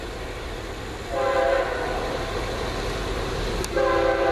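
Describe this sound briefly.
Air horn of an approaching CSX freight train's lead locomotive, a GE C40-8W, sounding over the low rumble of the train.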